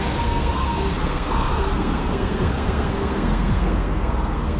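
Ride noise from an e-bike moving through city traffic: a steady low rumble that grows heavier about three and a half seconds in, with a hiss of street noise above it.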